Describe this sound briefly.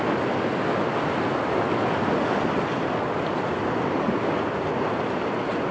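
Water gushing out of a concrete culvert opening and churning into white water: a steady, loud rushing sound.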